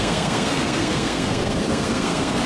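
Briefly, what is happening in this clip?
Water pouring over a river weir: a steady rush of white water, with wind noise on the microphone.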